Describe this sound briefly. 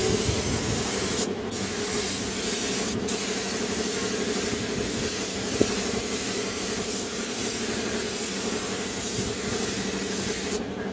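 Compressed-air paint spray gun hissing steadily.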